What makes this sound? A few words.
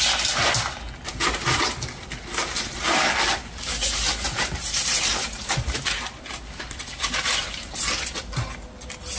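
cabbage leaves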